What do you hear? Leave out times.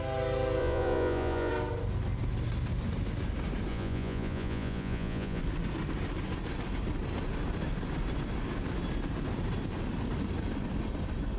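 CSX GE ES40DC locomotive's multi-tone horn sounding for the grade crossing.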